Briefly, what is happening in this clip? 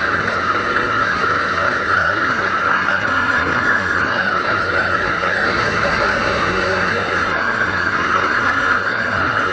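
Paramotor engine and propeller droning steadily at cruise power in flight.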